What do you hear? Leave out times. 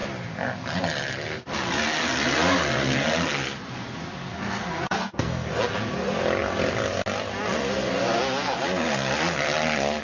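Motocross bike engines revving hard and dropping off as riders race past, the pitch rising and falling again and again. The sound drops out briefly a few times.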